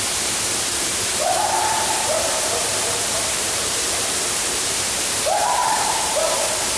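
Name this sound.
animal call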